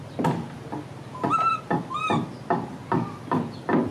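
A baby macaque gives two short, high squeaks, one after the other. Around them comes a string of sharp knocks on a wooden tabletop as it scrambles over the table and a plastic toy truck.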